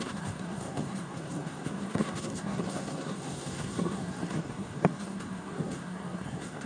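Automatic car wash heard from inside the car: cloth wash strips swishing and slapping over the windshield and roof amid a steady hiss of spraying water and the hum of the machinery. A few sharp knocks stand out, one about two seconds in and another about four and a half seconds in.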